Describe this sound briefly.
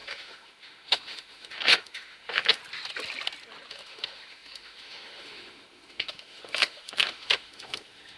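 Wet cast net and caught fish slapping and splashing on the wooden floor of a boat as the fish are shaken and picked out of the mesh: a scattered run of irregular sharp slaps and patters, some louder than others.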